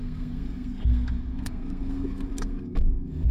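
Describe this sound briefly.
Steady low engine and road rumble heard from inside a van's cabin as it drives.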